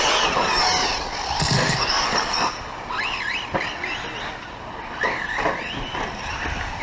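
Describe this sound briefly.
Radio-controlled 4wd short-course race trucks racing on a dirt track: motors and gears whining, rising and falling in pitch as the trucks accelerate and brake, over the hiss of tyres on dirt.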